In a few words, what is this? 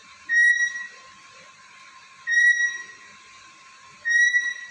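parrot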